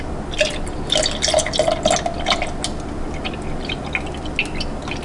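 Dark liquid pouring in a thin stream from a carton into a tall glass over ice, with many small splashing ticks.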